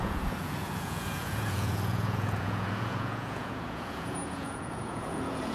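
Busy city road traffic, with cars and buses passing and a steady rumble. A low engine hum rises about one and a half seconds in, and a short sharp hiss comes near the end.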